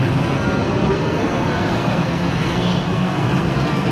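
Steady low background hum with faint murmur of voices from people standing close by.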